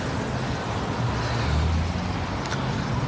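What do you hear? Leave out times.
Road traffic.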